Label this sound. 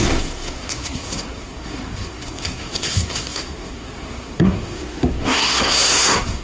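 hand plane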